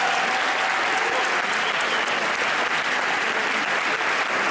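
Large theatre audience applauding steadily, many hands clapping in a dense, even wash.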